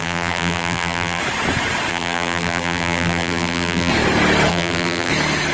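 A small engine running at a steady idle over a constant outdoor hiss, growing louder from about two and a half seconds in and easing off near the end.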